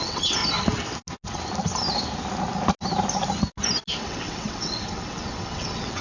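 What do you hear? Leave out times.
Songbirds calling: short high chirps and quick sliding whistles, scattered irregularly, over a low steady background hiss. The sound drops out completely for an instant several times.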